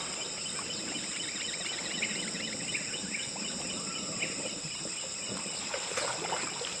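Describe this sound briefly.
Wild forest ambience: a steady high-pitched insect drone with many short bird chirps and calls over it.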